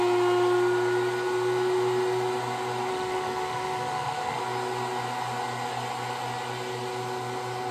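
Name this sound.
thickness planer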